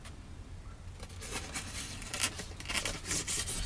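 Craft knife blade slicing through a board piece in a series of short scratchy strokes, making the deepest, final cut that frees the piece.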